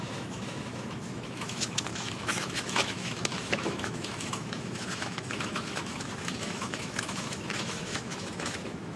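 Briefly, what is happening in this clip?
Sheets of paper rustling as they are handled and flipped over on a clipboard, with scattered light clicks and taps.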